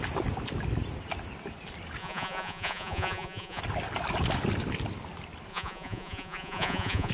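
Hands squelching and sloshing through shallow muddy water while groping for fish, in irregular wet splashes. A short high chirp repeats about once a second behind it.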